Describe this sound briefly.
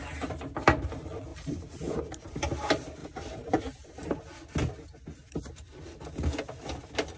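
Grey corrugated plastic dishwasher drain hose being pulled through a hole in the sink cabinet: irregular rustling and scraping, with sharp knocks of the hose against the cabinet.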